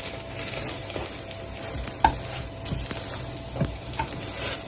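Butter sizzling steadily in a frying pan as egg-soaked croissants fry, with a few light clicks as tongs turn them over.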